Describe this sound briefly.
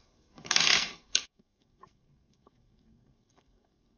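Hands handling tools at a workbench-style setup.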